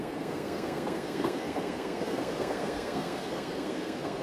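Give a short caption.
Mumbai suburban local train running on the track, its wheels rattling and clacking in a dense rumble that gradually eases off.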